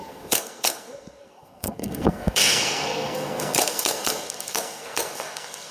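Airsoft pistol firing single shots, sharp cracks: two early on the move, then five in quick succession from about three and a half seconds in.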